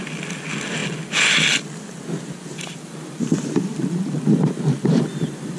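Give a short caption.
Handling noise from a kayak angler working a baitcasting reel: low rubbing and scattered clicks while he reels.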